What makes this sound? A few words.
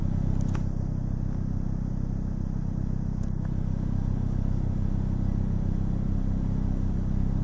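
engine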